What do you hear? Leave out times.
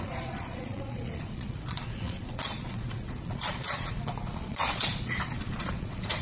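Hard plastic toy parts clicking and knocking as a Playmobil boat trailer's drawbar is fitted onto a Playmobil police truck's tow hitch. Scattered sharp clicks.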